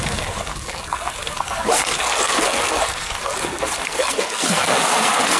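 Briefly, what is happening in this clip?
Water sloshing and splashing around a man wading through muddy shallows.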